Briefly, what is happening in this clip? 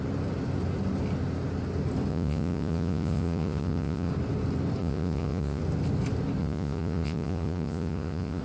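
Car driving, heard from inside the cabin: a steady low rumble of engine and tyres on the road, with a few faint clicks.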